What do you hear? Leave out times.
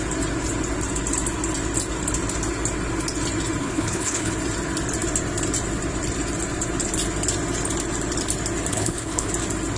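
A steady hum, with faint light crackles from spaghetti and pesto frying in a nonstick pan over a gas burner.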